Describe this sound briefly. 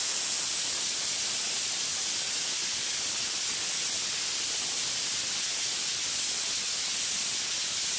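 Vapor blaster nozzle firing a wet abrasive slurry jet onto a metal tabletop: a loud, steady hiss with a thin, high whine on top.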